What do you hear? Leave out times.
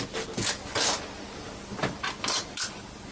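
Light, scattered clicks and taps of small hard plastic parts being handled and pressed together, as a tiny rear landing skid is fitted to a mini tricopter's tail servo mount.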